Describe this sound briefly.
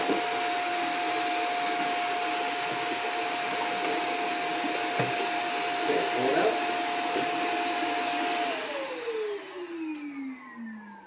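Upright vacuum cleaner running steadily with a constant whine, its hose sucking the air out of a foil food-storage bag before sealing.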